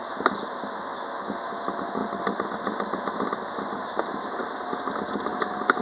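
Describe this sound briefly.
Citadis Dualis tram-train running along the line.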